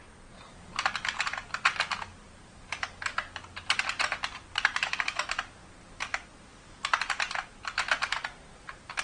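Computer keyboard typing in short bursts of rapid keystrokes with brief pauses between them, stopping near the end.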